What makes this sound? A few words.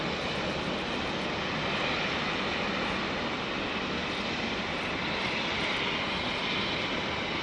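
jet engine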